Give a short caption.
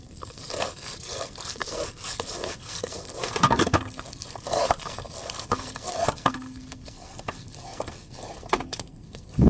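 Ripe palmyra palm fruit pulp scraped by hand down a stainless steel box grater into a steel bowl.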